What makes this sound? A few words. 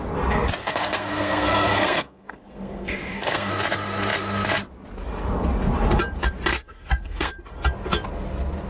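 MIG welder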